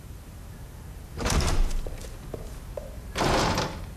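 Two loud thuds about two seconds apart, each trailing off over about half a second.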